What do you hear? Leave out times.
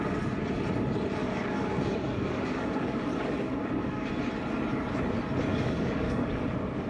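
Two diesel locomotives and a power van passing on the rails, engines running under the rumble of wheels on track.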